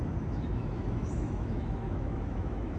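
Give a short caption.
Steady low rumble of outdoor background noise.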